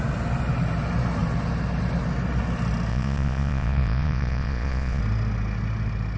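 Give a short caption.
Dry grass and brush burning with a quiet crackle.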